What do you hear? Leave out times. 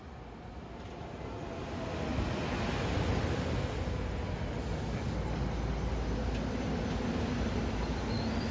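SEPTA Silverliner IV electric multiple-unit commuter train rumbling through the station.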